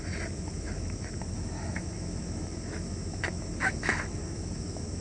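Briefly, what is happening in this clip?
A person slurping instant noodles and hot soup: a string of short slurps with pauses between.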